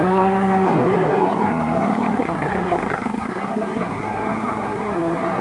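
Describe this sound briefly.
A 25-horsepower outboard motor running.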